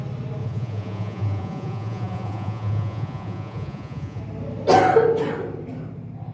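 A woman coughs twice in quick succession about four and a half seconds in, over a steady low hum.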